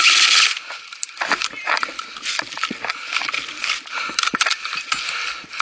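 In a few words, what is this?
airsoft gun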